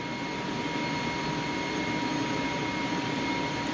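Steady drone of a ship's engine room machinery with the main engine running at sea, heard from the engine control room, with two constant whining tones over it.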